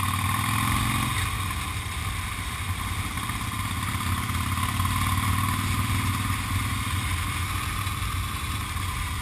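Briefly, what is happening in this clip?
Motorcycle engine pulling away.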